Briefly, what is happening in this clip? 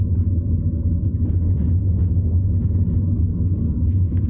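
Steady low rumble of a car driving along a town road, heard from inside the cabin: engine and tyre noise.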